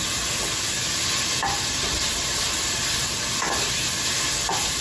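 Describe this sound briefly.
Chopped onions sizzling in hot margarine and olive oil in a stainless steel saucepan, stirred with a wooden spoon that knocks against the pot a few times.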